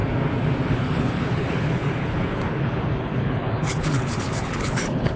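Jet airliner flying low overhead, a steady loud roar with a low rumble. A burst of crackling clicks comes near the end.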